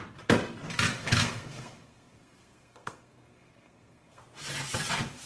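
Metal baking tray being handled in an oven: it scrapes onto the oven rack with a sharp knock about half a second in, a short click follows past the middle, and a longer scrape near the end as the tray is drawn out.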